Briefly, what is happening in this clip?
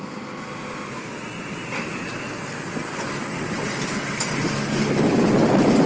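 American Airlines Boeing 737-800's CFM56-7B jet engines at takeoff thrust during the takeoff roll.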